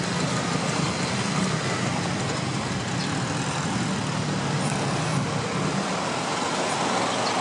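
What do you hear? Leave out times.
Steady street traffic noise.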